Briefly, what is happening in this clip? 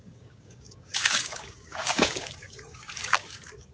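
Shallow river water sloshing and splashing in short, irregular bursts, about seven or eight of them.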